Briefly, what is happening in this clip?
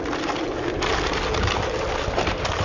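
Feet scuffing and crunching over a gritty, straw-strewn floor.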